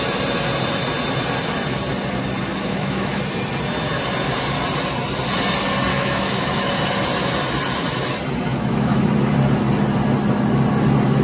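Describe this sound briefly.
JET bandsaw ripping a wooden hatchet-handle blank lengthwise, a steady motor hum under the hiss of the blade cutting through the wood.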